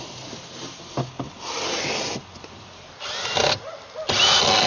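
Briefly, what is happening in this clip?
A power drill on wood, run in three short bursts, the last the loudest.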